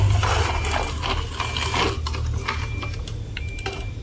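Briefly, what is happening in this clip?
Plastic toy trucks clicking and knocking as they are handled and set down, over a steady low hum.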